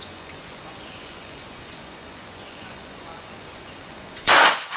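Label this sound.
pistol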